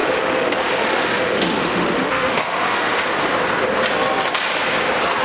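Ice hockey play: skate blades scraping the ice, with a few sharp clacks of sticks and puck, over the steady din of the rink.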